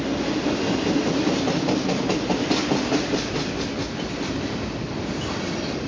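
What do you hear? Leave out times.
Double-stack container freight cars rolling past close by: a steady rumble with the wheels clacking over the rail joints.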